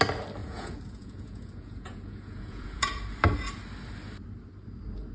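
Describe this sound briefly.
Metal slotted spatula clinking against a frying pan and a ceramic plate as cooked chicken breasts are lifted out of the pan onto the plate: several separate sharp clinks.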